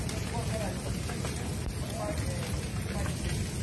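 Large vehicle fire: the flames of a burning overturned truck give a steady rushing noise with scattered crackles, and one sharp pop a little under two seconds in.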